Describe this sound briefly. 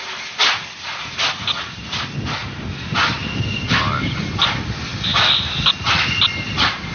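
Norfolk & Western J-class 611 steam locomotive at close range.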